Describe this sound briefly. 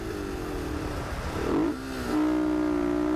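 Motorcycle engine running loud, its pitch climbing and dropping as the throttle is worked.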